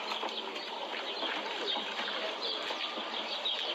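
Many small birds chirping, a dense run of short, falling chirps.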